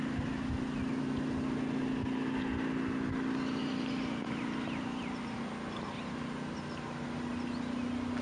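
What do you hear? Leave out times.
Kittens mewing.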